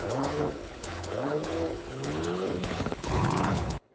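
Car engine revving in three rising sweeps about a second apart, growing louder near the end.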